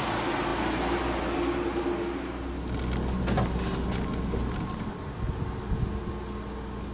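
Pickup truck driving past close by on a dirt track and pulling away: engine running, with tyre and road noise that comes in suddenly at the start.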